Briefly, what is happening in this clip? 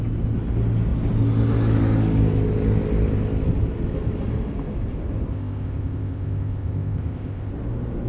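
City street traffic.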